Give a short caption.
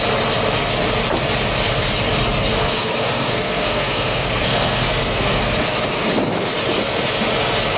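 Ajax DPC-600 gas compressor package heard close to its exhaust outlet and cooler outlet: a loud, steady rumble and rush of machinery.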